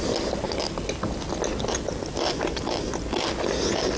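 Close-up chewing of a mouthful of chicken shawarma in lavash: irregular sharp mouth clicks and wet crackles, several times a second.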